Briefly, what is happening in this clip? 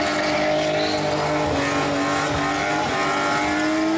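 Big-turbo Volvo 740 doing a burnout: the engine is held at high, steady revs while the rear tyres spin in a haze of tyre noise.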